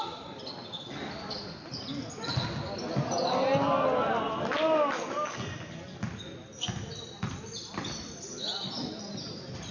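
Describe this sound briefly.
Basketball game sounds in a large sports hall: the ball bouncing on the court among scattered knocks, with shouting voices of players and spectators several times, all carrying the hall's echo.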